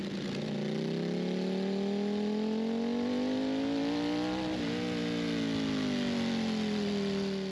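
Ducati Panigale V4 SP2's 1,103 cc Desmosedici Stradale V4 engine, breathing through an Akrapovič exhaust end can, pulling under acceleration with its pitch climbing steadily for a few seconds. After a brief hitch about four seconds in, the pitch slowly falls away as the revs drop.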